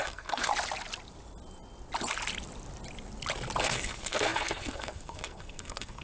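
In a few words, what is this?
fish splashing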